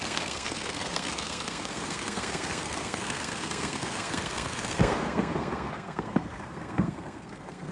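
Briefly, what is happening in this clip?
An owl hooting in several short groups of hoots.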